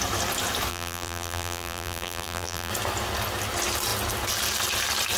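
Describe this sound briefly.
Floured chicken drumsticks deep-frying in hot oil at 160 °C: a steady sizzle with fine crackling.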